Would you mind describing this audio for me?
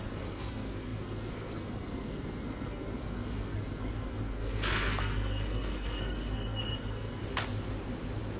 UK Supermarket Ambience
This is a snippet from the full length recording of my weekly shopping trip. This audio is just the bit where I was standing in the queue waiting.
Zoom H1, Roland In-Ear Mics, no filtering.
shopping, field-recording, uk